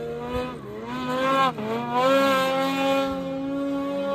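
Snowmobile engine revving hard through deep powder, its pitch dipping briefly about a second in and again near two seconds, then held high and steady.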